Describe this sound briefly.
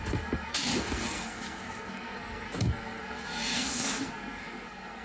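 Malted barley grain rustling and pouring as it is scooped with a plastic scoop.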